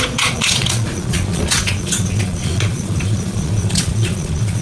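Pan of instant noodles simmering on a gas stove as masala seasoning is sprinkled in: a few sharp clicks of handling near the start, then scattered faint pops over a low steady hum.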